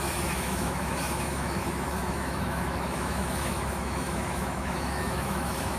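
Cordless electric animal clippers running steadily, shearing angora wool from a rabbit's leg.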